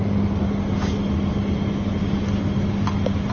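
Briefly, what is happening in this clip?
A steady low hum, like a machine or electrical hum, with a few faint sharp clicks as two dogs eat from a plastic bowl.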